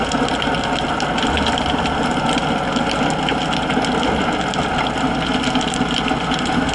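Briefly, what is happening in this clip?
Underwater ambience picked up by a submerged camera: a steady low hum and hiss, broken by irregular sharp clicks and crackles.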